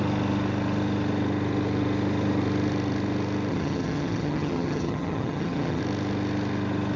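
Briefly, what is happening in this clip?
John Deere walk-behind lawn mower engine running steadily, its note shifting slightly a few times.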